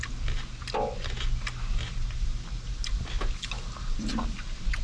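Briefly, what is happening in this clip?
Crunchy snack food being chewed: irregular crisp clicks and crunches over a steady low rumble.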